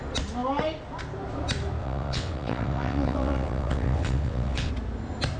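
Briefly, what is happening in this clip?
Butcher's cleaver chopping a goat's head on a wooden chopping block.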